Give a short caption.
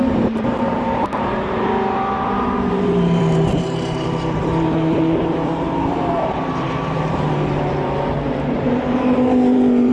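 Several supercars racing around a circuit, their engines running hard with several overlapping tones rising and falling in pitch as they pass.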